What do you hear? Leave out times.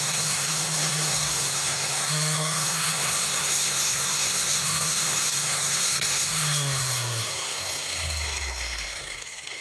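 Makita X-LOCK angle grinder running with its abrasive disc against the steel pin heads of a motorcycle chain link, a steady motor whine with a grinding hiss.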